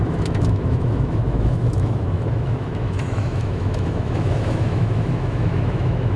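Car cabin noise while driving on a wet road: a steady low engine and road hum with tyre hiss.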